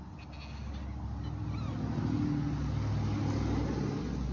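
An unseen engine running steadily, a low hum that grows louder over the first two seconds and then holds.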